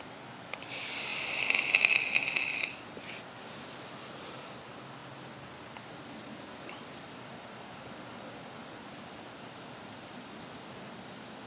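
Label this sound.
insects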